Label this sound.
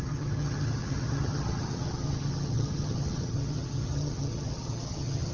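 cicada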